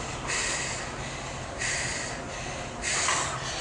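A woman breathing hard through the mouth from exertion between barbell power snatches, three breaths about a second and a half apart.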